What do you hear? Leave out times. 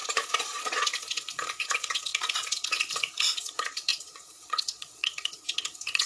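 Whole garam masala spices (bay leaf, cinnamon) frying in hot oil in a pressure cooker pot, sizzling and crackling while being stirred.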